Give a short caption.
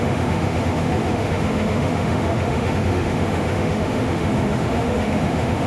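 Bandsaw sawmill machinery running steadily with no cut under way: an even engine-like hum over a low rumble.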